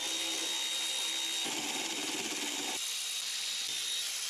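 Cordless electric ratchet running continuously with a steady high motor whine as it turns a bolt on the generator's stator end bracket; the sound changes a little about 1.5 and 3 seconds in and stops abruptly near the end.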